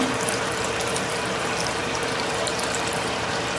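Ocean water pouring steadily from a plastic gallon jug into a plastic tub of hot lye solution, splashing and bubbling into the liquid.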